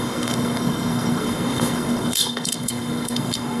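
Small clicks from handling a die-cast toy car: the opening hood of a Greenlight '69 Mustang Boss snapped shut about two seconds in, followed by a few lighter ticks of fingers on the car, over a faint steady hum.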